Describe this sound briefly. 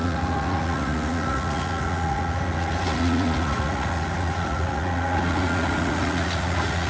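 Cat hydraulic excavator running steadily at working revs with a deep engine hum, and a whine from the hydraulics that shifts in pitch as the boom and bucket move. Four sharp knocks come through, spaced out, as the bucket works.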